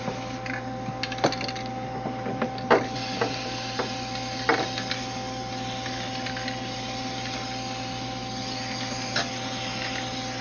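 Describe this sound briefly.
Aerosol can of flat black spray paint hissing in long bursts, with brief pauses.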